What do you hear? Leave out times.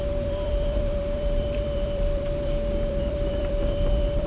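Low, steady rumble of a car on the move, with a constant single-pitched whine running throughout.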